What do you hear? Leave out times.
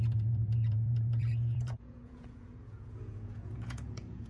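A motor runs with a loud, steady low hum that shifts pitch slightly a couple of times.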